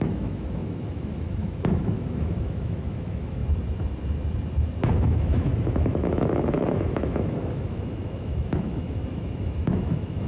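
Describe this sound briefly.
Aerial firework shells bursting: a steady run of sharp bangs and booms.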